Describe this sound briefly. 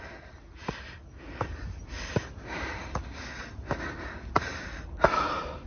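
Heavy panting of a hiker climbing stone steps, out of breath from the steep ascent.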